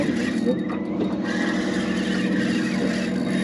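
An engine running at a steady speed, a constant low drone.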